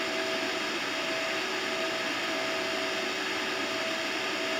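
Steady rushing hum with a faint steady tone running through it, from an Ameritron RF linear amplifier running at power and driving an audio-modulated helium plasma tube.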